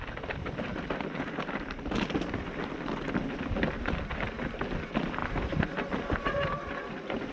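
Mountain bike riding down a rough, rocky trail: tyres crunching over loose stones and gravel, with a steady clatter of small knocks and rattles from the bike over the bumps.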